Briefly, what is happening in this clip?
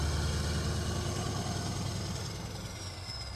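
Scania and Volvo heavy trucks driving past one after another, their diesel engines giving a low rumble that swells as each truck nears, with tyre hiss in between.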